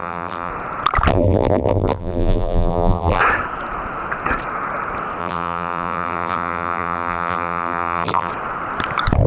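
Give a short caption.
River water sloshing and gurgling against a waterproof camera housing held at the surface, heard muffled through the housing.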